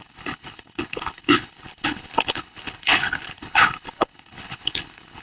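Close-miked small crisp snaps and rustles of fresh young jengkol leaves being plucked from their stems by hand: irregular soft clicks, with two louder snaps a little past the middle.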